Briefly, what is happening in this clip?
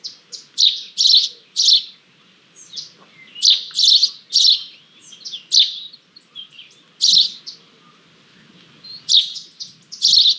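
Buzzard chicks cheeping: short, high calls coming in quick runs of two to four notes, with brief pauses between runs.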